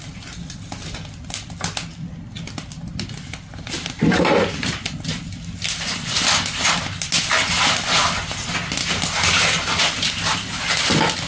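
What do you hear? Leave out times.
Wood fire crackling and popping in a traditional Korean firebox (agungi) heating an ondol floor.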